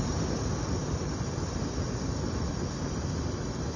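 Hot air balloon's propane burner firing in one long, loud, steady burn.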